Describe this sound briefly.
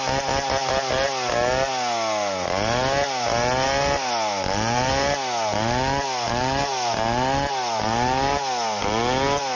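Stihl 070 two-stroke chainsaw ripping a mahogany log lengthwise into boards, freehand.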